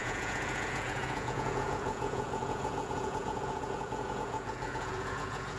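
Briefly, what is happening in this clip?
A 2003 Arctic Cat Pantera snowmobile's 550cc two-stroke twin idles steadily. It is running again after sitting for years.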